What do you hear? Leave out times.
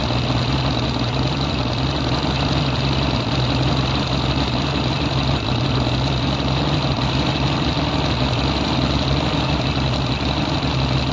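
Mercury 140 hp inline-six two-stroke outboard idling in forward gear with its cowling off, while the idle mixture screw of a freshly rebuilt carburettor is adjusted.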